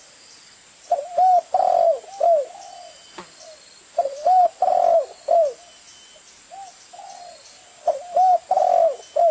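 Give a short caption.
Spotted dove (tekukur) cooing.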